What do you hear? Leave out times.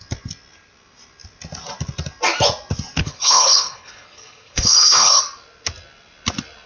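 Computer keyboard typing: irregular single keystrokes as code is entered.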